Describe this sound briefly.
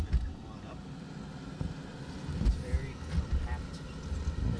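Handheld camera microphone bumping and rubbing against soft cargo bags and clothing as it is squeezed through a packed space-station module: irregular low thumps and rustling over a steady hum.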